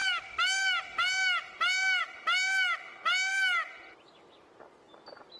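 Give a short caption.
Indian peafowl (peacock) calling.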